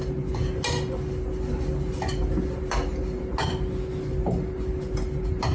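Metal spoon clinking against a ceramic mixing bowl while stirring a breadcrumb topping: a few sharp, separate clinks spread out over several seconds.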